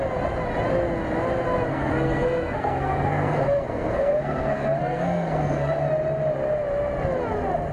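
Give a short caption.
Lada Niva's engine revving hard and unevenly, its pitch rising and falling again and again, as the wheels spin and churn through deep mud and water while the car is stuck.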